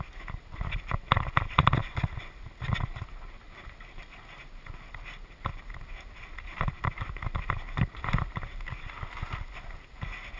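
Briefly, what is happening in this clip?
Trek Rail 9.8 electric mountain bike ridden fast over a rough forest singletrack: irregular clatter and thumps as it hits bumps, over a steady rushing of tyre and wind noise.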